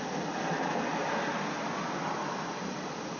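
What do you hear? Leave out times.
Crickets trilling steadily in a constant high-pitched band, over a faint steady rumble.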